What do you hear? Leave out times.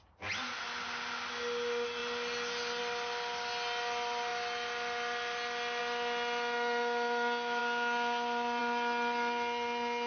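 A few small handling clicks.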